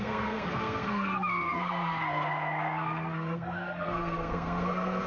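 Drift car's engine held at high revs in a steady drone with small dips in pitch, over the noise of its tyres skidding as it slides sideways.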